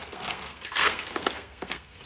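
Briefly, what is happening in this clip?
A spoon scraping hard, powdery freezer frost in rough strokes, mixed with frost chunks crunched between the teeth.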